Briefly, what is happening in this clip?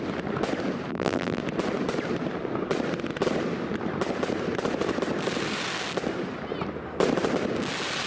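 EVUCO 'Winner Serie Aas 5' 23 mm consumer fireworks cake firing a rapid, dense barrage of shots and bursts.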